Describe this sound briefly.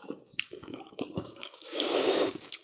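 Close-up mouth sounds of people eating rice and pork curry by hand: wet chewing and lip smacking as a run of short clicks.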